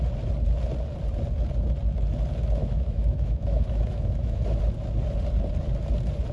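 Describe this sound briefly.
Steady road noise inside a car driving on a wet highway in heavy rain: engine and tyres on the soaked road, with rain hitting the windscreen.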